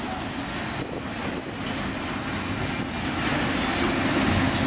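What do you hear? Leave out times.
Double-stack intermodal freight train's loaded container well cars rolling past.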